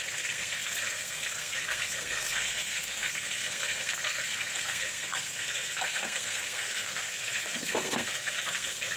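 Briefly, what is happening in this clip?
Steady cooking hiss from a stainless steel pot steaming a bowl of chicken juice on a gas stove, with a few sharp light clicks now and then.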